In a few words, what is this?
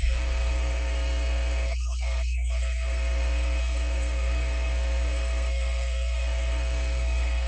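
mains hum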